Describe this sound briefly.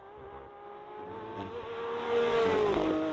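Porsche 911 GT3 Manthey Racing's naturally aspirated flat-six at high revs as the car approaches and passes.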